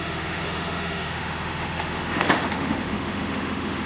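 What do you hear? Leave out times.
Jeep TJ engine revving up and down again and again as it crawls over rock ledges.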